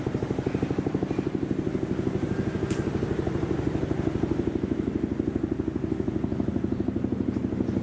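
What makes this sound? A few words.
engine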